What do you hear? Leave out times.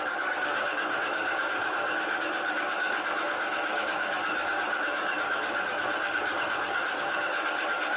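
Milling machine in horizontal setup cutting through a cast-iron part, a steady metal-cutting grind with a fine, fast, even pulse that does not let up.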